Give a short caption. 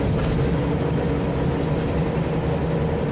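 Scania L94UB bus heard from inside the saloon: the diesel engine running under way through its ZF automatic gearbox, the engine note falling as the bus slows.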